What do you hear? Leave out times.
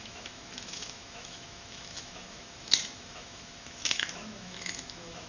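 A cat chewing a slice of raw cucumber: a run of short, crisp crunches and bites at irregular intervals.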